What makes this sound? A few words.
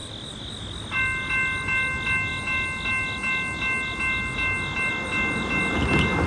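crossing bell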